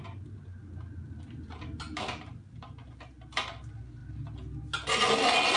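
Thin metal poles of a wardrobe-rack frame being fitted into plastic corner connectors: a few light clicks and knocks, then near the end a louder clatter lasting about a second as the frame is moved.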